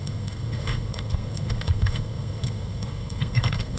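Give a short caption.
Scattered faint clicks of a computer mouse and keyboard while working in software.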